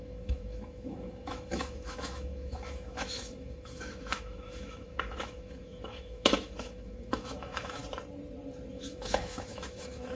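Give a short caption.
Hands handling true-wireless earbuds and their charging case in a packaging tray: irregular clicks, taps and light rustles as the earbuds are prised out and turned over, over a faint steady hum.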